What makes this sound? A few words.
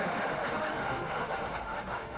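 laughter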